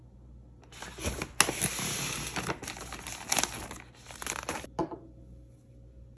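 Paper shopping bag rustling and crinkling as it is handled and opened, with several sharp crackles; the rustling starts about half a second in and stops about four and a half seconds in.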